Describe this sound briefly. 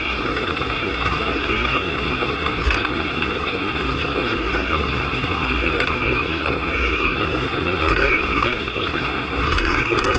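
Wind rushing over a bike-mounted camera's microphone, with road-bike tyres running on tarmac, while riding at speed.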